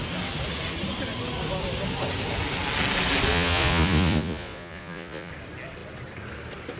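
Quadrocopter's electric motors and propellers in flight, a steady whirring noise with a high whine, which cuts off suddenly about four seconds in, leaving quieter outdoor ambience.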